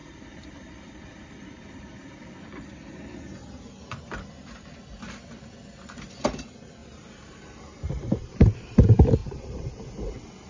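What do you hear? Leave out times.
Brazing torch flame hissing steadily.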